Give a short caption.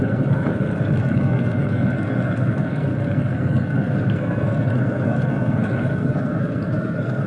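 Steady mechanical hum with a low drone, even throughout.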